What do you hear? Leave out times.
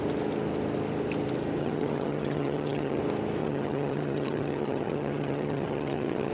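A motor running steadily, a constant low drone that neither rises nor falls.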